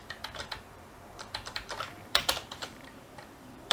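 Typing on a computer keyboard: irregular keystrokes in short runs, the loudest a pair of clicks about two and a half seconds in and one more near the end.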